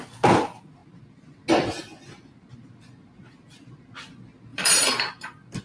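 Kitchen handling sounds: a sharp knock about half a second in, a softer knock near two seconds, then a brief rustling scrape about five seconds in and a small click just after.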